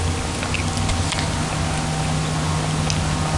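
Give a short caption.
Scattered light clicks and soft pattering from cats: kittens moving about in a wire crate and a cat eating from a tub beside it, over a steady low hum.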